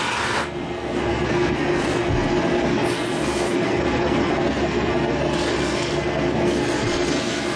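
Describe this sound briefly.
Belt-driven disc sander running with a steady hum, while pieces of wood are pressed against its abrasive disc, giving a continuous rasping grind that varies as the pressure on the wood changes.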